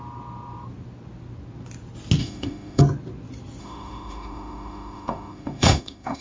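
Spring-loaded desoldering pump (solder sucker) used on a heated pin: a few light clicks, then a loud sharp snap near the end as the plunger fires and sucks up the molten solder. A faint steady high-pitched tone comes and goes twice.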